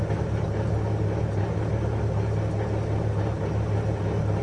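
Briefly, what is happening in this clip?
Porsche 911 GT3 RS flat-six engine idling steadily with the car at a standstill, heard from inside the cabin.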